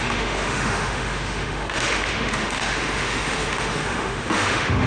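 Ice hockey play on a rink: skate blades scraping on the ice and sticks clacking on the puck and ice, with a few sharp clicks and two longer scrapes. A loud low thump near the end.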